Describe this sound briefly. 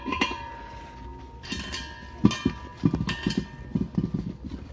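Knocks and clanks as a steel LPG gas cylinder and its regulator are handled.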